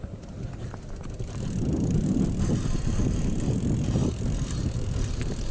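Mountain bike rolling down a dirt trail: tyres on dirt and gravel, with the bike rattling over bumps. It gets louder about one and a half seconds in.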